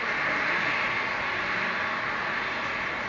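Boeing 777 freighter's twin GE90 turbofan engines running at taxi power: a steady jet whine and rush, strongest in the upper-middle pitches.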